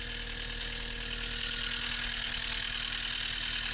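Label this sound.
skid steer engine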